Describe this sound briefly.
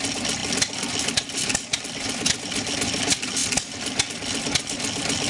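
Antique single-cylinder hit-and-miss stationary gas engines running, with sharp exhaust pops and mechanical clatter in an uneven rhythm.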